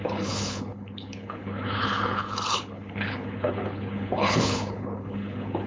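Small handling noises of a hand with a ceramic tea mug and ashtray on a cloth-covered table: a few brief rustles and scrapes, the loudest a knock about four seconds in, over a steady low electrical hum.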